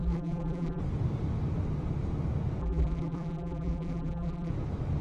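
Steady noise inside an Airbus A320 cockpit while the airliner taxis: a constant low rumble of the engines at idle with airflow hiss, unchanging throughout.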